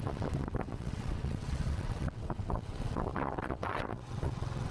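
Wind buffeting the camera microphone: a heavy, steady low rumble with crackle, a stronger gust a little after three seconds in.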